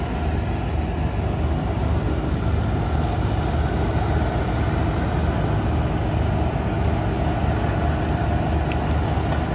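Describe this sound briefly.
Diesel engine of a Vermeer S925TX tracked mini skid steer running steadily while its grapple moves logs.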